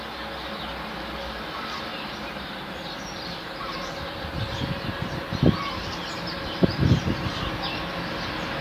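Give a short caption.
Approaching train heard from a distance: a faint steady hum and whine that grows gradually louder.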